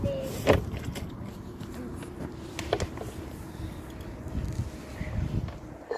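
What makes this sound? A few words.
child voice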